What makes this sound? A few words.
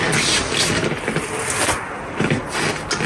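footsteps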